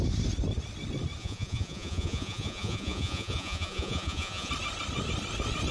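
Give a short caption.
South Western Railway Class 450 Desiro electric multiple unit running past along the platform. Its traction equipment gives a whine of several steady high tones with a slight waver, over a low rumble of wheels on rail.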